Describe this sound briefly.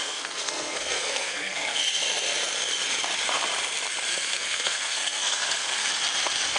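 Live-steam garden-railway locomotive hissing steam.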